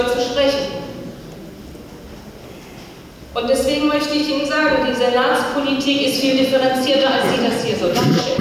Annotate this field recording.
THEMEN DER AKTUELLEN STUNDE, 1. Wer gegen wen? Kultur - Kommerz – Stadtentwicklung (GAL), 2. Schwarz-grüne Haushaltsakrobatik - statt klarer Informationen planloser, Aktionismus (DIE LINKE), 3. Für ganz Hamburg - stadtverträgliche Entwicklung des Gängeviertels (CDU), 4. Gängeviertel - Stadtentwicklungspolitik nach dem Motto „Alles muss raus“ (SPD)